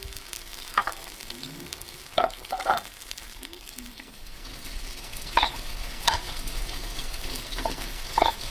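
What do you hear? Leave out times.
Food sizzling and being stirred in a pan, a steady frying hiss broken by frequent irregular clicks and knocks.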